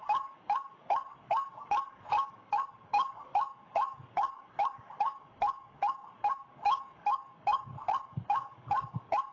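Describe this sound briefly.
White-breasted waterhen (ruak-ruak) calling.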